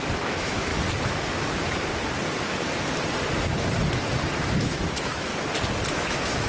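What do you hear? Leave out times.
Shallow floodwater running steadily across a road surface, with short splashes and knocks now and then as hands and a bamboo fish trap work in the water.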